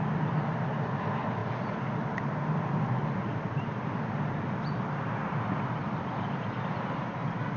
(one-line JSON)
{"title": "Olsztyn, Polska - Track lake", "date": "2013-04-13 15:09:00", "description": "Track lake. Ice is still present.", "latitude": "53.79", "longitude": "20.54", "altitude": "122", "timezone": "Europe/Warsaw"}